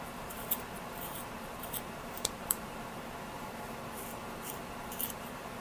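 Scissors snipping through the wrapped loops of a yarn pom-pom: a run of faint, short snips at uneven intervals against near silence.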